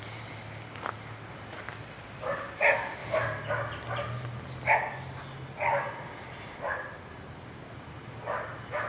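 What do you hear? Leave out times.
A dog barking repeatedly, in single barks and quick runs of two to four, over a low steady hum.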